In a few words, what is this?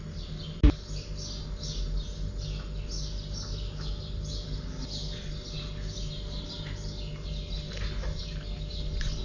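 birds chirping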